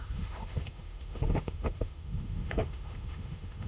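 Footsteps of a person and a dog walking on a dirt path strewn with dry leaves: soft scattered steps, with two sharper knocks about a second and a half apart.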